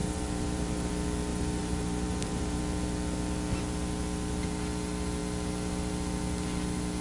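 Steady electrical hum with a faint hiss, the background noise of an old home videotape recording, with no other sound.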